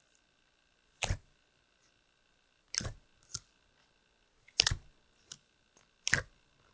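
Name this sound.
slime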